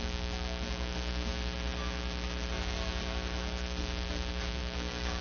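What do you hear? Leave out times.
Steady electrical mains hum with a faint buzz, from an amplified sound system.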